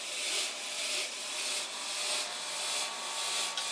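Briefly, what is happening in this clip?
Fog machine switched on by its wireless remote with a click, its pump running and pushing out fog with a rhythmically pulsing hiss.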